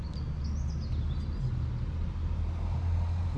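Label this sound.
vehicle engine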